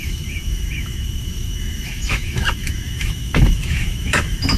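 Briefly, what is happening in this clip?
Outdoor creek ambience: a steady low rumble under a high, steady insect hum.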